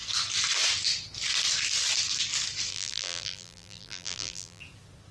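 Silver foil wrapper crinkling and crackling as it is peeled off a white chocolate bar. The crinkling comes in bursts for about three and a half seconds, then a few faint rustles.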